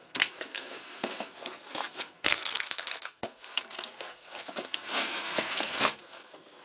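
Plastic packaging crinkling and rustling in irregular bursts as hands handle anti-static bags and bubble-wrapped parts in a foam-lined box, loudest about a third of the way in and again near the end.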